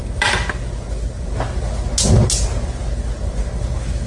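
Kitchen handling knocks: one sharp, loud knock about half a second in, then two duller knocks close together near the middle, as a cardboard tube of canned biscuit dough is handled and set on the counter.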